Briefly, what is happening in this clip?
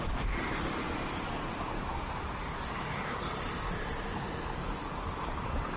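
Outdoor road traffic: a steady engine rumble.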